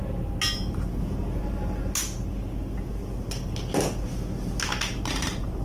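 Sharp clicks of an electric fan heater's rotary selector and thermostat knob being turned, several times, the loudest about three and a half seconds in, over a steady low electrical hum as the heater's blower fan is switched off.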